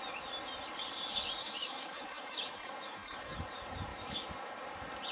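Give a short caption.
Small birds singing.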